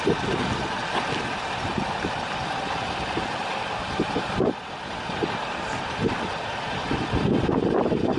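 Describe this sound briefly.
Ford Super Duty pickup truck idling: a steady hum with a faint steady whine, and irregular soft crunches of footsteps on gravel.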